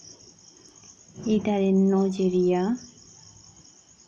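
Steady high-pitched chirring of insects in the background, with a woman's voice speaking for about a second and a half in the middle.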